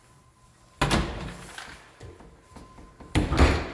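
Interior door being handled and shut: two sudden loud knocks about two and a half seconds apart, the second the louder.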